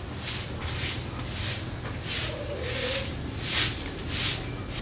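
Broom sweeping a stone-paved floor, in repeated swishing strokes about two a second, two of them louder just past the middle.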